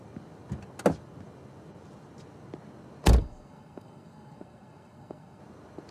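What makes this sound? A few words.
car door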